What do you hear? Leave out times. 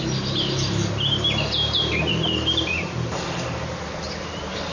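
Domestic hens foraging, with clucks, sharp clicks and wing flaps, while small wild birds chirp high above them.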